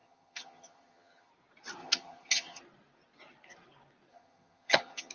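Sharp clicks and light taps from handling trading cards in rigid plastic holders: one click about half a second in, a few around two seconds, and another few near the end.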